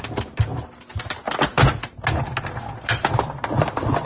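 Hand-cranked die-cutting machine being turned to feed a sandwich of acrylic cutting plates, a metal die and cardstock through its rollers, giving a run of irregular clicks and knocks. The loudest knock comes about two seconds in.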